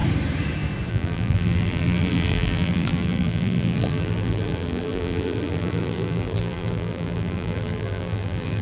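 Motor vehicle engines from passing street traffic over a steady low rumble, one engine note rising about one and a half to two and a half seconds in.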